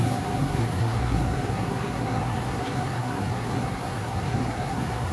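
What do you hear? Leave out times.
Steady low mechanical hum with a faint high steady tone, and a few light clicks of chopsticks against a frying pan as fried potato slices are lifted out.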